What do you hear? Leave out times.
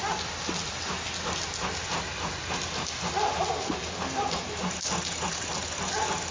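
A train running on rails.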